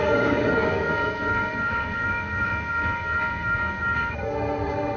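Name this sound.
crossing bell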